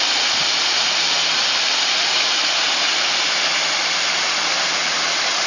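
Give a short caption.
Waterfall pouring down a rock face into a pool: a steady, even rush of falling water.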